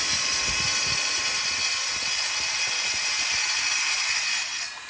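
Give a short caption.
Dewalt plunge track saw running at full speed as it cuts along a guide rail through an MDF board, with a steady high whine over the cutting noise.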